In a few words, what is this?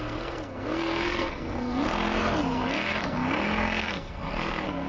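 race car engine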